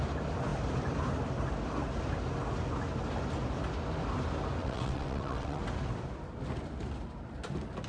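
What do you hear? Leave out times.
Steady low rumble of a rear-engined Scania K360iB coach cruising at highway speed, heard from the front of the cabin, its engine drone mixed with tyre and road noise.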